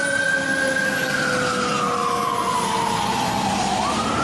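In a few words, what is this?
fire engine siren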